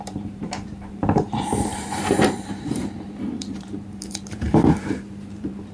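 Small plastic clicks and rustling from the mechanical speedometer's odometer mechanism being handled and refitted by hand, with one louder sharp click near the end as a part is pressed into place.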